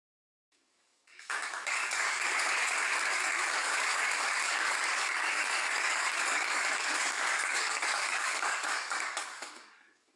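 Audience applauding. It starts about a second in and dies away near the end.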